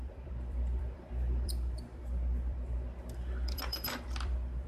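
Small clicks of a precision screwdriver working the phone's tiny screws, then a quick cluster of clicks about four seconds in as the gold-tipped Y-tip screwdriver is set down upright on the silicone mat. A low steady hum sits underneath.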